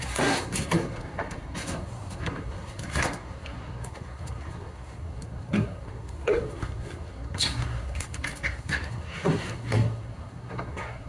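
Scattered light clicks, knocks and rubbing as a rubber air intake hose and its hose clamps are worked by hand onto an engine's throttle body, with a few sharper knocks in the second half.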